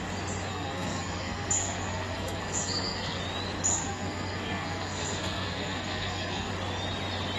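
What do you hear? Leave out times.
Steady low hum under an even rushing background noise, with short high chirps now and then.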